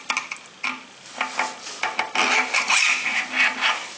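Bicycle quick-release skewer, a thin metal rod, being slid through the hollow axle of a rear wheel hub: metal scraping and a string of small clicks, loudest about three seconds in.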